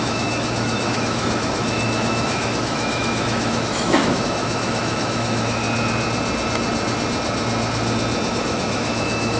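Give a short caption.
Meitetsu electric train standing at a platform, its onboard equipment giving off a steady hum with a few faint steady tones.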